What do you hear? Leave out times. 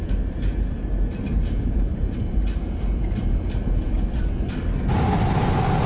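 Car driving at speed: a low road rumble inside the cabin with scattered light clicks.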